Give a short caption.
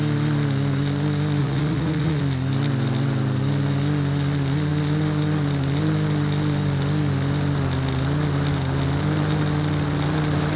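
Six LD-Power MT3110 brushless motors with 10x4.5 propellers on an F550 hexacopter humming steadily in flight, heard from a camera mounted on the frame.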